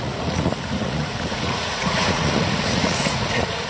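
Wind buffeting the microphone in uneven gusts over the wash of surf.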